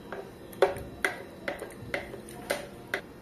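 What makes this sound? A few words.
spatula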